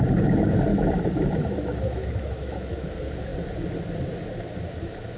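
Muffled underwater rumbling picked up by a camera held underwater, loudest in the first second or so, then settling to a steadier, lower rumble.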